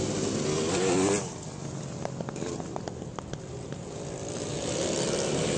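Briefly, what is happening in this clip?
Off-road racing motorcycles revving through a dirt corner and passing close by one after another, each engine's pitch rising and falling as it goes by.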